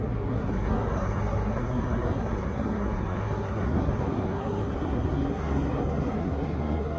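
A GWR Class 43 HST power car's diesel engine running as the train moves slowly past close by, a steady heavy drone with faint tones that rise slightly as it picks up speed.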